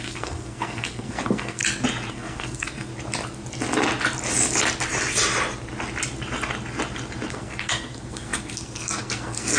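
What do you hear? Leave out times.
Close-up eating sounds of corn on the cob: irregular crisp crunches as kernels are bitten off the cob, and chewing between bites, over a steady low hum.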